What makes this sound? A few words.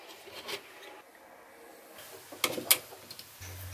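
metal file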